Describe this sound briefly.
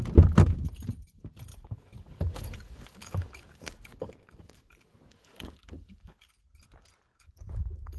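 Car keys jangling and rattling, with handling clicks and knocks as someone climbs out of a parked car.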